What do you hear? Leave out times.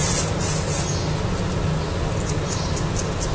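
Hands rolling a log of semolina dough back and forth on a granite countertop.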